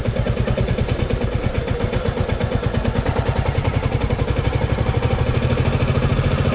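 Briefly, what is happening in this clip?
Motorcycle engine running steadily while riding along a road, heard from the rider's seat.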